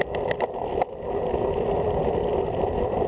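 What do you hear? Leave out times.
Steady, loud wind rushing over the camera's microphone on a road bike descending at speed, with a low rumble underneath.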